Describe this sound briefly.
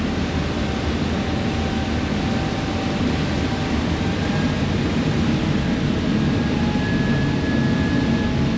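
Passenger ferry's engines running steadily under way, heard from the open deck as a continuous low drone with a faint high whine above it.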